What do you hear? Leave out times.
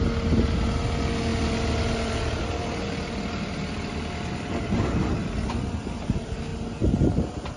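Backhoe loader's diesel engine running steadily with a held tone, growing louder a couple of times as the machine works.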